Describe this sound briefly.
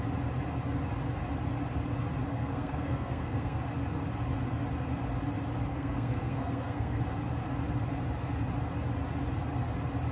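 Steady low rumble with a faint hum, even throughout, with no distinct events.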